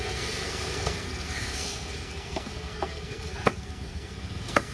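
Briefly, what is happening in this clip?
Heavy fish knife chopping tuna flesh on a wooden tree-trunk block.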